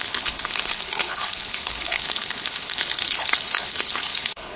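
Bacon frying in a pan, the fat crackling and spitting in rapid, irregular sharp pops.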